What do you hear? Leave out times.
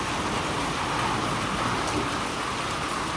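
Heavy rain pouring steadily onto a paved courtyard, an even hiss with no let-up.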